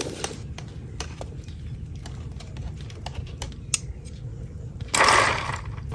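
A metal wire strainer clinks and scrapes against an aluminium pot with many light ticks, over a low steady rumble. About five seconds in there is a short splash as chicken feet drop into a basin of water.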